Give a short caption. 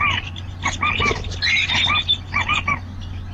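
Cockatiels and budgerigars in a nest box, chicks and adults, chirping and calling in many short, high notes that come in clusters with brief gaps.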